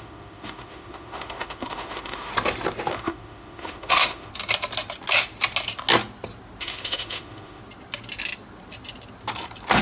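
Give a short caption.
Handling sounds of a die-cast model kit being unpacked: scattered clicks and taps of plastic parts and cardboard set down on a table, with short rustles of packaging and a plastic parts bag.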